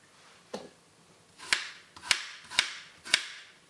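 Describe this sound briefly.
Kitchen knife cutting a pear into small pieces on a chopping board: irregular sharp chops, often in quick runs of several, with short gaps between runs.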